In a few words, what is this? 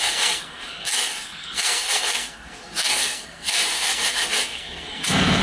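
waving swish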